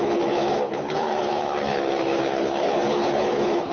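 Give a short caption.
Two small hatchback cars and a motorcycle riding round the vertical wooden wall of a well-of-death pit. Their engines rev hard without a break, the pitch rising and falling as they circle, and the sound is enclosed within the wooden cylinder.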